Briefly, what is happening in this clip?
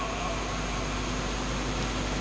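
Steady background room noise through the microphone, a low rumble with a hiss over it, slowly growing louder.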